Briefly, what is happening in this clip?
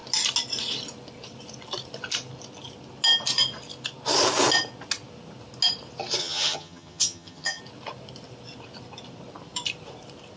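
Spoon clinking and scraping against a bowl in scattered light strikes, with soft eating noises in between.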